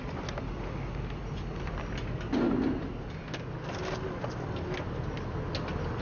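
Street traffic running steadily, with scattered metallic clicks and rattles as a steel house door and its lock are worked by hand. There is a short low bump about two and a half seconds in, and the traffic grows louder near the end.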